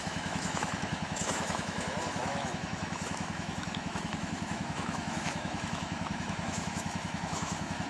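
Small lawn-tractor engine running steadily with a fast, even putter as the tractor, converted into a rail motorcar, creeps along the track.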